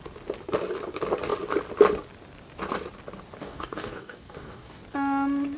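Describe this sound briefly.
Slime being squished and worked by hand along with plastic slime containers: scattered crackles, small pops and sharp clicks.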